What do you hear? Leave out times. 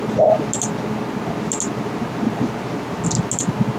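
Computer mouse clicking.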